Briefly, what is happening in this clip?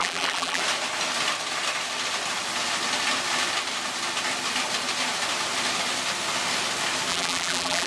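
Plastic shredder running, its rotor chopping plastic bottles fed into the hopper: a dense, steady crackling rattle of plastic over a steady hum from the machine.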